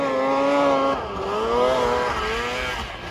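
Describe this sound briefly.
Snowmobile engine revving as the sled carves through the snow, its pitch climbing and dropping again and again with the throttle.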